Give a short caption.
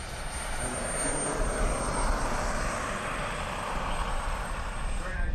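The turbine engine of an RC scale Yak-130 jet whines while the model taxis on the runway, with wind rumbling on the microphone.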